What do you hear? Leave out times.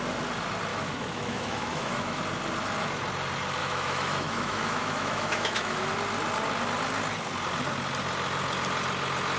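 New Holland TM150 tractor's diesel engine running steadily while it pushes snow with a front-mounted plough, heard from inside the cab.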